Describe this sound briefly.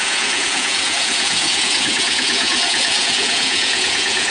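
Eicher tractor's diesel engine running steadily under load, driving a front-mounted reaper that is cutting standing wheat, with the cutter bar's clatter mixed into the engine noise.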